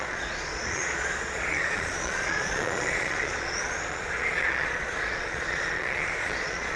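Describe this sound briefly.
Several electric RC GT cars with 17.5-turn brushless motors racing round a track: high-pitched motor whines rise and fall over and over as the cars accelerate out of corners and brake into them, layered over one another throughout.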